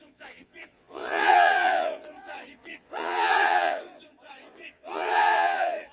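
A group of many voices shouting a cheer in unison three times, each shout about a second long and about two seconds apart, with quieter scattered voices in between: a winning team's celebration cheer at a trophy presentation.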